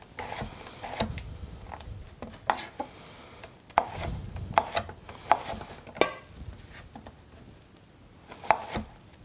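Chef's knife slicing a cucumber into rounds on a wooden cutting board: separate sharp knocks of the blade on the board, coming unevenly about once a second.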